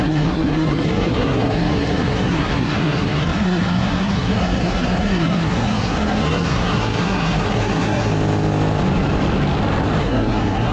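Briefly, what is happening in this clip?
Rental kart engine heard from the driver's seat at racing speed, its pitch rising as it accelerates out of corners and falling as it brakes into the next, over and over.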